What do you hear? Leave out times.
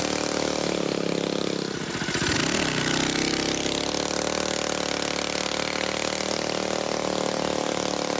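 Stage 2 Predator 212 single-cylinder engine on a small Chinese four-wheeler with a 30 series torque converter, revving and running at speed as the ATV rides along and past. The engine pitch rises and falls, and the sound cuts abruptly a few times.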